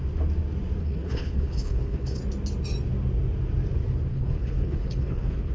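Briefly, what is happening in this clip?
Steady low rumble of an engine running, with scattered light metallic clicks and clinks of tools being handled.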